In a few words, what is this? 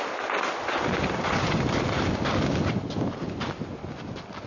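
footsteps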